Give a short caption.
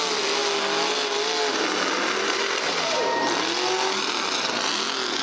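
Mega truck's big engine revving hard under heavy throttle, its pitch rising and falling again and again as it drives through the mud course.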